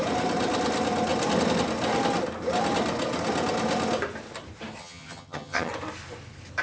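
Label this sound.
sewing machine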